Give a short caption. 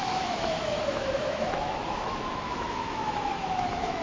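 Emergency vehicle siren wailing over steady rain hiss.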